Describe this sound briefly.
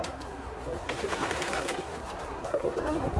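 A pigeon cooing: repeated low coos.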